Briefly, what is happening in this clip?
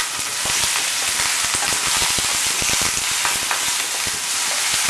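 Sliced star fruit sizzling in hot oil in a frying pan: a steady high hiss full of small crackles and pops as the slices are stirred with a wooden spatula.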